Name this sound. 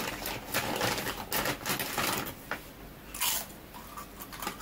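chip bag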